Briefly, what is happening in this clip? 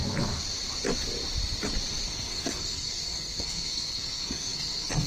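Footsteps on wooden stairs, a series of separate knocks and thuds, over a steady high-pitched chorus of crickets.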